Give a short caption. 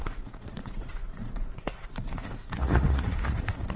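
Reformed gym chalk crushed and crumbled by hand: crunching of thick chalk chunks breaking apart with sharp cracks, and powder and small pieces pouring back onto the pile, in irregular handful-by-handful spells.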